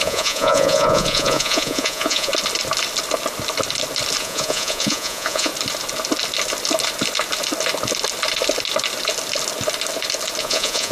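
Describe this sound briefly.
Underwater ambience picked up by a diving camera: a steady dense crackle of tiny clicks, with a few louder muffled surges.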